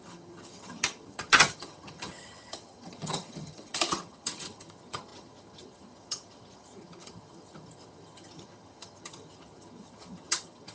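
Irregular light clicks and taps of a small screwdriver and screw against a laptop's plastic chassis and motherboard, during screw-in work on the Wi-Fi card. The sharpest click comes a little under one and a half seconds in, then a quieter stretch with a few isolated ticks.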